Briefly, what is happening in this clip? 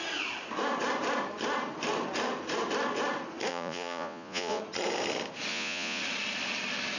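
Angle grinder cutting into old tyre rubber. It runs steadily.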